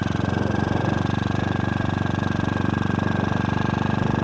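Honda Supra motorcycle engine fitted to a BMX bicycle, running steadily under way with a fast, even pulse of firing strokes.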